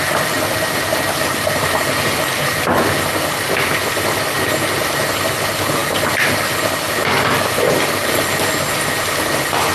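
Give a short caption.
A pot simmering on the stove, bubbling gently, with a handful of louder pops scattered through.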